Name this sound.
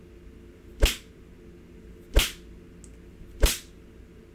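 cane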